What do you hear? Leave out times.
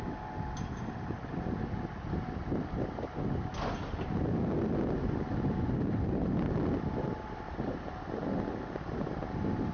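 Ise Railway diesel railcar's engine idling at a standstill, a steady low rumble that swells now and then.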